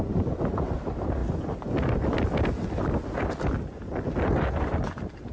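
Wind buffeting the microphone in irregular gusts, a loud, rumbling rush.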